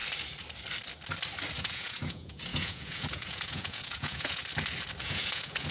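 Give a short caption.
Wood fire crackling and hissing inside a clay bread oven, with many small sharp cracks over a low rumble. At times a long metal poker scrapes and knocks the burning wood and embers.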